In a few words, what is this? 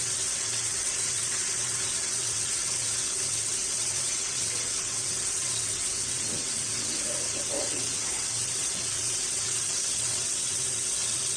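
baby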